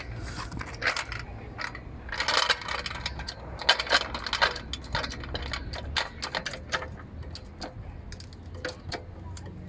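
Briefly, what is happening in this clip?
Irregular metallic clicks and ticks from a hydraulic trolley floor jack being worked by its long handle under the car's sill.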